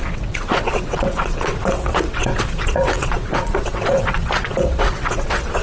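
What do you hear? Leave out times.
Metal spoon and chopsticks clinking and scraping against a stainless steel mixing bowl, many of the taps leaving a short ring, over close-up chewing of mixed rice.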